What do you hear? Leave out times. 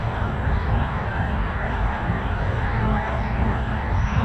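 Steady outdoor background noise with a low rumble and a faint hum, with no distinct sound events.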